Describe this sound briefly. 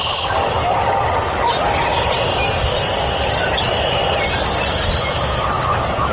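Wild birds calling: scattered short chirps and whistled notes over a steady layer of lower calls.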